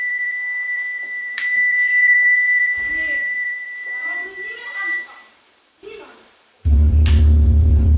Borbeck - Mitte, Essen, Deutschland - essen, traugott weise school, sound room
In der Traugott Weise Schule einer Förderschule mit dem Schwerpunkt geistige Entwicklung - im Klangraum. Der Klang der Gongs und Klangschalen.
Inside the Traugott Weise school at the sound room. The sound of the gongs, chimes and sound bowls.
Projekt - Stadtklang//: Hörorte - topographic field recordings and social ambiences
Essen, Germany, 14 May 2014, ~13:00